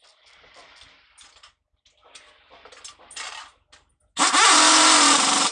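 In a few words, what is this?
impact wrench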